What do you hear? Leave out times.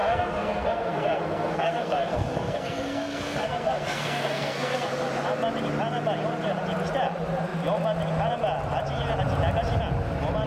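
A pack of Mazda Roadster race cars passing under load, several engine notes overlapping and rising and falling as the cars go by.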